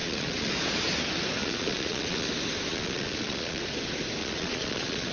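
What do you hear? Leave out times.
A steady, even rushing outdoor noise of wind and water, with no distinct events.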